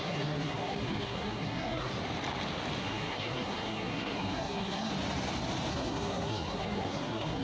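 Steady outdoor street ambience: a background hum of road traffic with some wind noise on the microphone, and a brief high-pitched tone right at the start.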